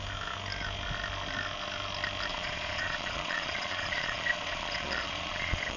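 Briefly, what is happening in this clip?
Refrigeration vacuum pump running steadily with a hum and a whine, evacuating a split AC's refrigerant lines before it is charged.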